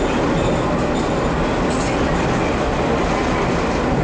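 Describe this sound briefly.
Inside a KiHa 47 diesel railcar under way: the diesel engine running steadily under the rumble of wheels on the rails.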